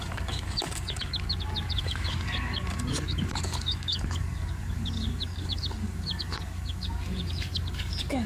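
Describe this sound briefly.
Young chicks peeping: rapid runs of short, high peeps over a steady low hum, with a few sharp knocks.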